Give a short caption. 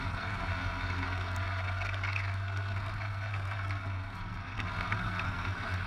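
Briggs & Stratton LO206 single-cylinder four-stroke kart engine running hard at racing speed.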